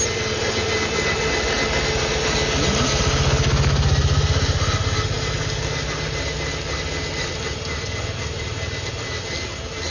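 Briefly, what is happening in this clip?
Radio-controlled model dump truck driving over dirt and mud, its motor and gears whining steadily.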